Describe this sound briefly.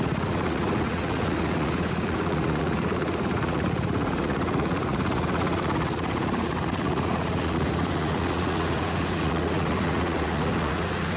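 Sikorsky Seahawk helicopter running on the ground with its rotors turning: a loud, steady mix of rotor beat and twin turboshaft engine noise.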